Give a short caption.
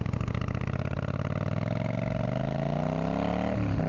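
1980 Honda CX500's V-twin engine, breathing through its cut-down stock exhaust pipes and aftermarket Emgo mufflers, pulling under acceleration from the rider's seat.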